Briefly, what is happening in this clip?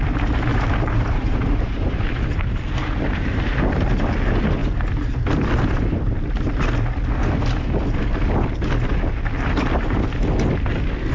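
Mountain bike ridden down a rough dirt trail: a steady low wind rumble on the camera microphone, with frequent clatter and knocks as the bike and tyres run over bumps.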